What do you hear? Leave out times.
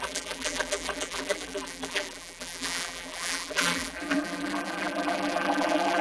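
A run of clicks and knocks as the milling setup is handled.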